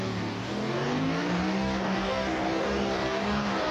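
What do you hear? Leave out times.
Supercharged two-wheel-drive pulling truck engine.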